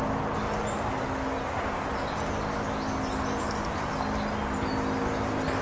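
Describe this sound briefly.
Steady low rumble of an Antares rocket after liftoff.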